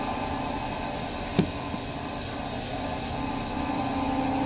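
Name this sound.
machinery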